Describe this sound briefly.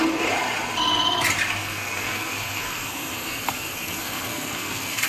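Bench drill press running, its twist drill cutting into a metal plate held in a drill vise.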